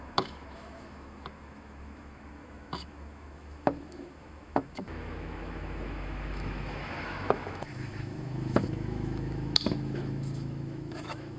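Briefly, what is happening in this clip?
A metal spoon clinks and taps against bowls as seasonings are spooned onto raw chicken pieces, sharp clicks scattered throughout.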